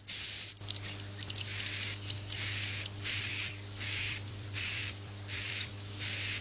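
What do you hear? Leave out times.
Recorded swiftlet calls used as a roosting lure (suara inap) to draw swiftlets into a swiftlet house: high, rapid chirping.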